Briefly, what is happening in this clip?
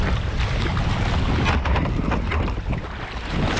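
Wind buffeting the microphone over water rushing and splashing around a sailing canoe under way.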